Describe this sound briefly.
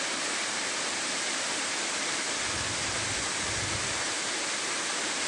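Steady rush of a small waterfall splashing down rock into a pool, an even hiss of falling water.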